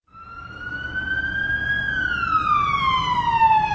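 A siren wailing, fading in: its pitch rises slowly for the first couple of seconds, then falls, over a low steady rumble.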